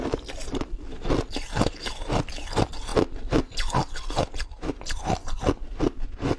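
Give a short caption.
Pink slushy ice being bitten and crunched close to a clip-on microphone, with a metal spoon scraping through crushed ice in a plastic tub. A dense, unbroken run of crunches and crackles.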